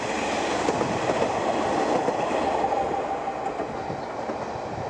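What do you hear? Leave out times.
The 'Aru Ressha' diesel sightseeing train approaching and passing.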